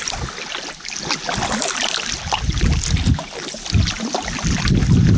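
Canoe paddles dipping and pulling through calm lake water, a soft swish and gurgle with each stroke about once a second, with small splashes and drips.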